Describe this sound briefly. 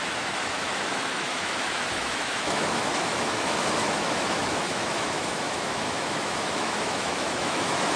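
Heavy rain and strong wind.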